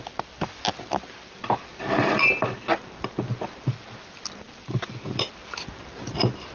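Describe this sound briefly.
Eating sounds.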